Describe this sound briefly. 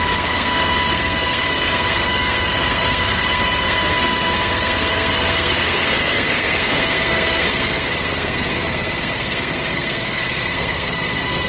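UH-60 Black Hawk helicopter cabin noise in flight: a steady rotor and turbine drone with a constant high whine from the main transmission.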